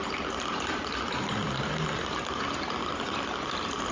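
Orange juice being poured from a bottle into a glass of ice: a faint, steady pour with a few small clicks.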